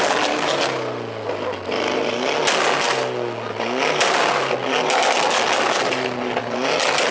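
Car engine revved hard again and again, its pitch climbing and falling several times over a harsh exhaust noise, with sharp crackles between the revs.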